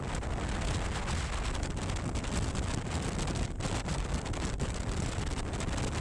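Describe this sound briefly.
Wind rushing and buffeting over the camera microphone on a motorcycle at road speed, a loud steady roar of wind and road noise.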